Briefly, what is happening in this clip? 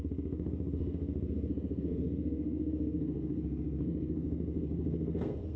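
KTM 390 Adventure's single-cylinder engine running steadily as the bike rolls along slowly and slows to a crawl.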